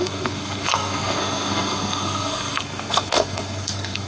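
Handling noise from a handheld video camera as it is moved down to table level: a knock about a second in, a faint steady whir, then a few sharp clicks and taps near the end.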